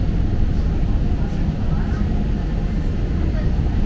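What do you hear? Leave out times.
Steady low rumble of an ITX-MAUM passenger train running, heard inside the carriage.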